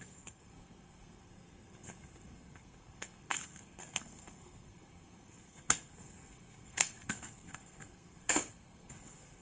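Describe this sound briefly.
Plastic DVD cases being handled and turned over: scattered sharp clicks and light taps, about nine spread irregularly over a faint hiss.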